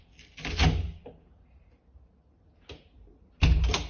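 Interior door worked open and shut by its lever handle, with its hollow rubber frame seal pulling away and making an irritating noise. There are two loud noises, one about a second in and one near the end. The owner thinks the hollow inside the seal's profile causes the noise.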